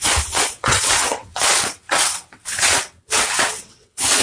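Plastic bubble wrap crinkling as it is worked off a small plastic power bank case: a string of short crackly bursts, about two a second.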